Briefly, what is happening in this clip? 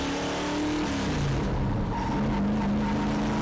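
Stock car's V8 engine heard from inside the cockpit, accelerating hard under full load.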